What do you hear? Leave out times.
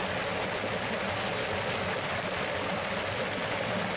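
Steady rain falling on the tent fabric, heard from inside the tent as a constant, even hiss.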